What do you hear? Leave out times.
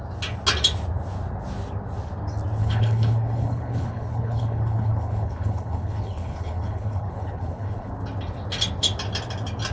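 Foam paint brush dabbing white paint onto the edge of a wooden fence board.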